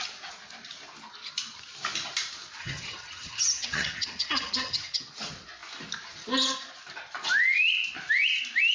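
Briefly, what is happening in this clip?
Pet dogs playing and mouthing at a hand, with scuffling and sharp clicks throughout.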